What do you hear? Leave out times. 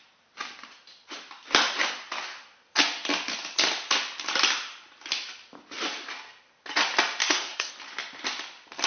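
Model toy train houses cracking, snapping and crunching to pieces under the soles of rubber thermo boots, in repeated stomps and grinding steps.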